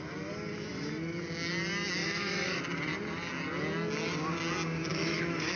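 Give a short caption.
Several motocross bikes racing on the dirt track, their engines revving up and down over one another.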